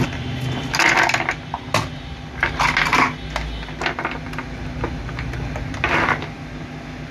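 Small hard parts clattering on a workbench: a glass jar set down and a handful of DC power plugs tipped out and handled, in several short bursts of rattling clicks, the last about six seconds in.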